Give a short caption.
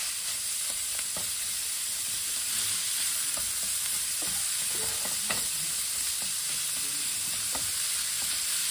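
Ground meat sizzling as it fries in a nonstick frying pan, stirred and broken up with a silicone spatula.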